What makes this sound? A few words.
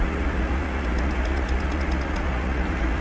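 computer clicks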